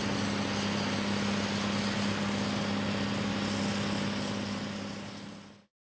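Cat 637 twin-engine scraper's diesel engines running steadily under load as it loads in the cut, a deep drone that fades out and stops about five and a half seconds in.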